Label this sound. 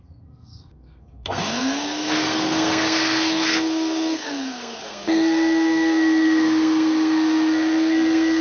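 vacuum cleaner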